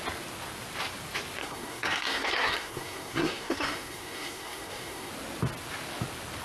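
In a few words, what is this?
hand handling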